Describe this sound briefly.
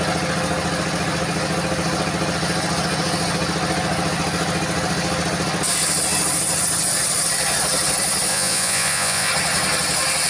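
Old diesel engine driving a circular saw bench, running steadily.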